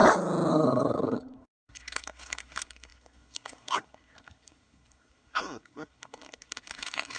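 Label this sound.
dog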